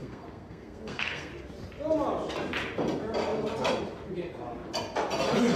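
Indistinct voices talking in a pool hall, with a sharp click about a second in and a few lighter clacks later on.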